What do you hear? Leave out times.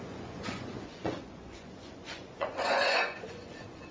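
A few light clinks and knocks of steel tile moulds and cement tiles being handled on the work bench.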